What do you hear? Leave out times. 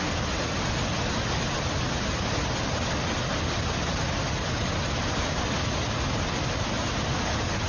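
Steady rushing of a flood-swollen river pouring over a waterfall, a dense, even noise from the high heavy water after a night of heavy rain.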